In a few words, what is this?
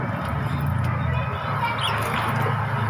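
budgerigar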